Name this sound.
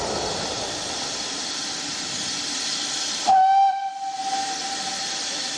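steam locomotive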